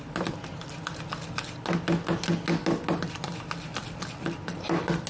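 Metal spoon stirring a mixture of baby shampoo and coconut oil in a small plastic bowl, clicking against the bowl in quick runs of taps, about five a second. One run comes about two seconds in and another near the end, with a quieter stretch between.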